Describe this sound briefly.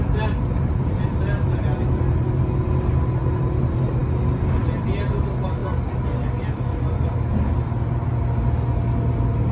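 Inside an Otokar Kent C18 articulated city bus under way: steady engine drone and road noise.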